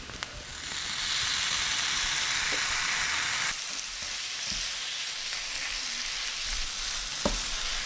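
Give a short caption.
Long rice cakes sizzling as they fry in oil in a nonstick pan, with a wooden spatula scraping and tapping against the pan as they are stirred.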